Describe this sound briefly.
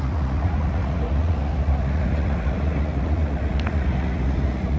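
2020 Chevrolet Corvette Stingray Z51's 6.2-litre LT2 V8 idling with a steady low hum.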